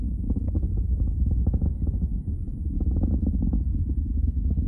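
Distant rocket launch: a continuous deep rumble from the rocket's engines, broken by irregular crackling.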